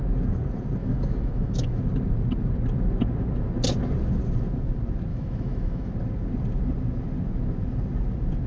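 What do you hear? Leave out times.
Steady low rumble of a car's tyres and engine heard from inside the cabin while cruising on a highway.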